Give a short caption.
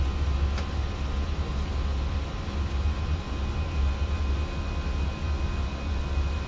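Steady in-flight noise inside an Airbus A320 cockpit: a deep rumble of airflow and engines with several steady hums over it.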